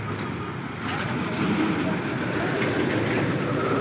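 Ten-wheeler cement mixer truck driving past close by, its diesel engine and tyres getting louder about a second in as it comes alongside.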